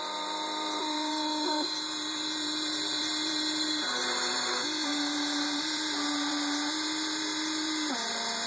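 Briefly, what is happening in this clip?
Keyline 994 key-cutting machine milling a Honda HS key blank.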